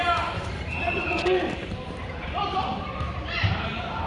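Players and spectators shouting and calling in a large indoor hall, with a thud from the ball near the end.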